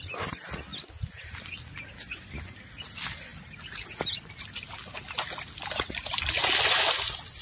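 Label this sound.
fish splash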